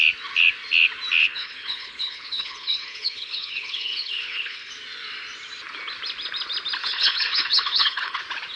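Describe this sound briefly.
Many songbirds chirping and trilling together, with short repeated notes and fast trills.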